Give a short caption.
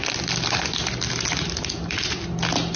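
Paper wrapper of a bar of soap being torn open and pulled off by hand.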